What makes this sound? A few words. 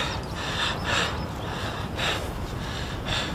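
breathing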